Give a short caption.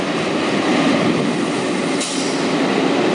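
Regional train running into the station alongside the platform.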